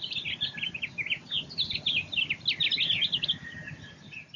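Birds chirping: many quick, high chirps overlapping, faint, fading out near the end.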